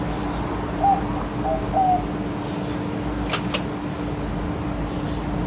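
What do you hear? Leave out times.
1988 TAT CFA2PC ceiling fan running with a steady motor hum.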